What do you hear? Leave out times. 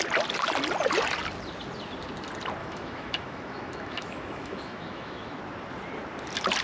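Steady rush of a flowing river, broken by three short bursts of louder noise.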